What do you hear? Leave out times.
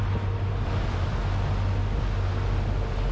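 Outboard boat motor running steadily with the boat under way: a low drone with a steady higher hum, over the rush of wind and water.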